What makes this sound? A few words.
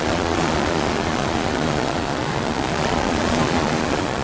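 wind and water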